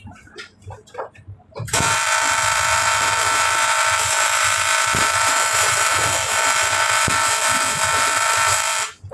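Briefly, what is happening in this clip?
TIG welding arc buzzing steadily while welding a cast water jacket.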